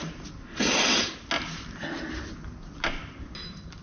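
Hand tools working a seized screw in a bracket at the front of a Renault J7R engine: a brief scraping rub about a second in, then two sharp metal clicks.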